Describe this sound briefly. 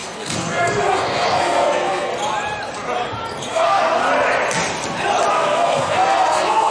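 Indoor volleyball rally with no commentary: the ball struck sharply on serve, pass, set and attack, amid many short squeaks of sport shoes on the court floor.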